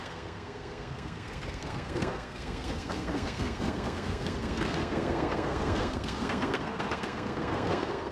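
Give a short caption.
A pedal bicycle circling the vertical wooden boards of a wall-of-death drome, its tyres making a steady rumble with scattered knocks from the planks.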